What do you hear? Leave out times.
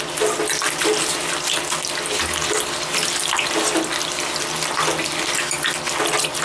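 Bleach solution splashing in a plastic basin as rubber-gloved hands knead and swish a black garment soaking in it, with irregular splashes and drips throughout.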